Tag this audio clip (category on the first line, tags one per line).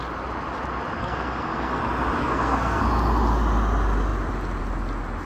Sound effects > Vehicles
car
road